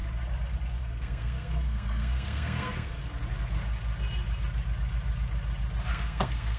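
Small site dumper's engine running with a steady low throb, with a few brief knocks about six seconds in.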